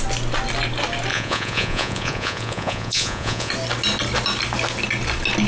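Close-miked chewing of chewy grilled pork large intestine (makchang), with small clicks of wooden chopsticks against food and the grill tray.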